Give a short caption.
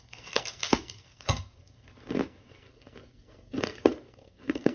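A thin sheet of carbonated ice topped with powdery frost being bitten and chewed.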